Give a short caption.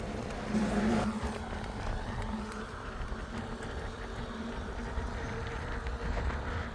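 Wind rumbling on the microphone of a camera carried on a moving bicycle.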